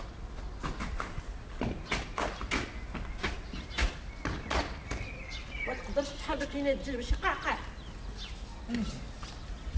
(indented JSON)
{
  "title": "Laâssilat, Maroc - poules au milieu de cactus morts",
  "date": "2021-02-28 15:30:00",
  "description": "Des poules se nourrissent au milieu d'une haie de cactus morts et d'un dépotoir.\nSon pris par Kaïs et Mina.\nAl dajjaj kay yaklo fil wost al drag mayit o lzbel.",
  "latitude": "33.35",
  "longitude": "-7.73",
  "altitude": "186",
  "timezone": "Africa/Casablanca"
}